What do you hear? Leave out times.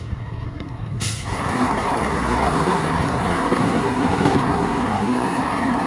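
Old Hino diesel truck engine working hard under load as the truck pushes through deep mud.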